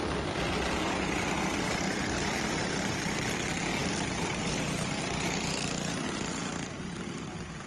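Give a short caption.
A pack of junior clone-class racing karts, with small four-stroke single-cylinder clone engines, running hard past on a dirt track.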